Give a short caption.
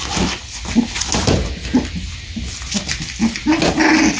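A litter of three-week-old puppies vocalizing as they play.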